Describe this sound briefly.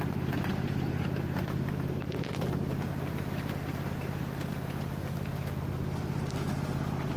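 Ride-on miniature railroad train rolling steadily along its track: a constant low drone with light clatter from the wheels on the rails.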